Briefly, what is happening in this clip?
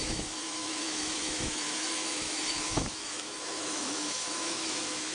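Volkodav cold fog generator running steadily with a whine, spraying insecticide solution as a fog. A few dull knocks.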